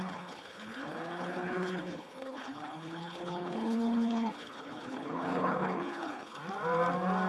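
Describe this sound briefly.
A herd of cattle mooing almost without pause, many calls overlapping one after another, each rising and falling in pitch.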